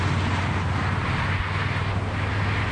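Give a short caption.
Steady noise of autobahn traffic: the hiss of tyres from passing cars and trucks.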